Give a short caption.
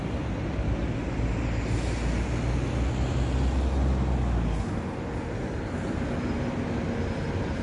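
Several buses running and manoeuvring with a steady low engine rumble.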